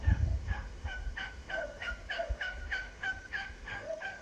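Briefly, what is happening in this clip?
Red-breasted toucan (Ramphastos dicolorus) calling.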